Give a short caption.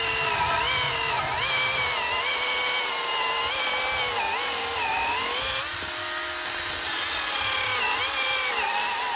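Cordless battery-powered electric chainsaw cutting through a log: a steady motor whine whose pitch sags and wavers as the chain bites into the wood, and rises back a few times as the load eases.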